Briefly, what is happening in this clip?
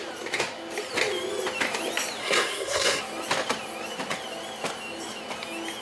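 Boston Dynamics Atlas humanoid robot walking and pushing open a door: a wavering mechanical whine with several sharp knocks and clatters.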